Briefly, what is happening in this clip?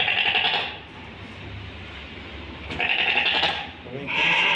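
Sheep bleating.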